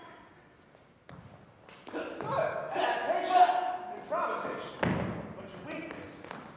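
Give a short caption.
Wordless shouts and grunts from people sparring, in two bursts.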